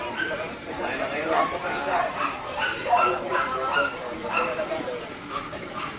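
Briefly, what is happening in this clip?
Background chatter of people in the street, with a dog barking now and then.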